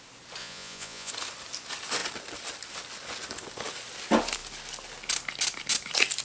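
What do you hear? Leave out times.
Gloved hands handling small soap pieces.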